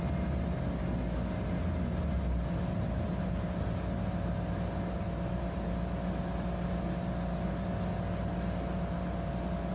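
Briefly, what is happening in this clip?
Inside a Bombardier Flexity light-rail car slowing into a station.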